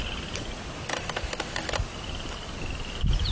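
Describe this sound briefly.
A wild animal's high, buzzing trills, repeating in short phrases, each group opening with a brief falling note.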